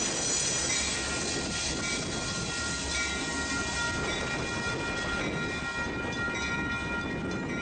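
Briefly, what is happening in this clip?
A Metra MP36PH-3S diesel-electric locomotive running light past at low speed. The diesel engine's rumble is heaviest as it passes, under a steady high squeal of several pitches from its wheels on the curving track.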